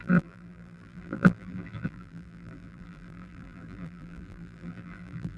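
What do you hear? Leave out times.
Farr 280 sportsboat under sail: steady wind on the microphone and water rushing past the hull, with scattered sharp knocks and clicks from deck hardware and lines as the crew works the sheets.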